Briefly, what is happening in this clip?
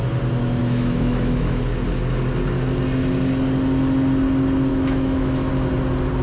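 Lexus IS200's straight-six engine pulling on a race-circuit lap, its pitch climbing slowly with a couple of small steps.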